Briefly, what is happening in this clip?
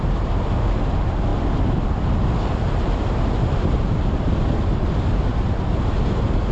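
A car driving along a road: a steady rush of tyre, road and wind noise under a low engine hum.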